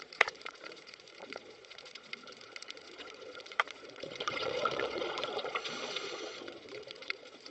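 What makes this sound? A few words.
water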